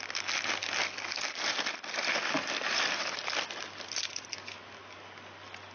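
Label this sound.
plastic bag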